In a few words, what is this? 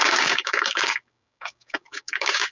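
paper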